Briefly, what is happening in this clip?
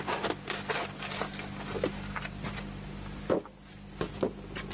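Metal tools clinking and knocking on a van's front steering linkage (tie rods and idler arm) during disassembly.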